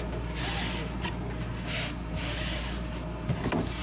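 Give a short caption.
Hands handling a plastic bag and a plastic cutting board: crinkling rustles in bursts, with scattered light clicks and knocks and a couple of sharper clicks.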